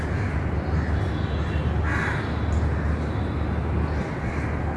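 A few short, harsh, caw-like bird calls, the loudest a little over one and a half seconds in, over a steady low rumble of background noise.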